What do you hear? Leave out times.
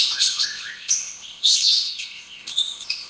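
Several caged lovebirds calling: high-pitched chirps and shrill calls in quick, overlapping bursts.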